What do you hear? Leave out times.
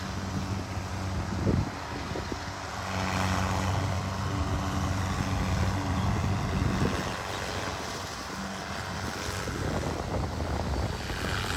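Diesel tractor engine running as it pulls away towing a trailer loaded high with sacks of potatoes.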